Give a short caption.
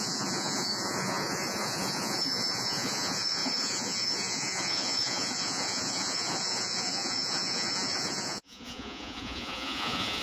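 Volvo EC210 tracked excavator working: a steady, loud diesel engine and hydraulic noise.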